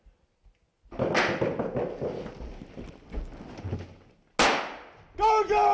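Two loud bangs echoing in an indoor stairwell, the first about half a second in with a long ringing tail, the second sharper and louder just before the end, followed by a high shout.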